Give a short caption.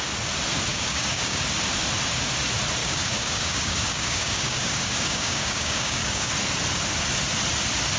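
Rushing white water of a mountain stream pouring over rocky cascades and small waterfalls: a loud, steady rush.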